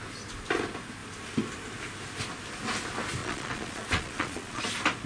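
Irregular light clicks and knocks, about a dozen, over a faint steady low hum.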